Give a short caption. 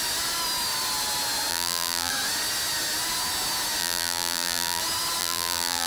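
FPV quadcopter's electric motors and propellers whining steadily, the pitch dipping and rising as the throttle changes.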